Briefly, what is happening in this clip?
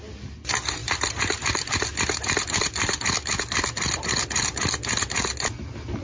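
Flour being sifted through a wire-mesh sieve over a glass bowl.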